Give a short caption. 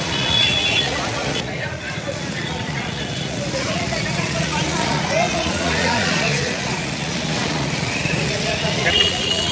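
Outdoor street-market ambience: scattered voices talking over a steady rumble of road traffic.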